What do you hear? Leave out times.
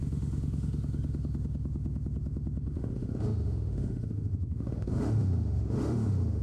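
Yamaha V-Max 1200 V4 motorcycle engine idling with a steady purr through an aftermarket carbon-fibre slip-on muffler.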